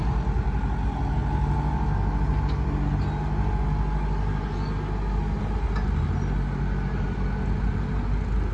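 Kubota tractor's diesel engine running steadily as it pulls a trolley loaded with wet soil through mud.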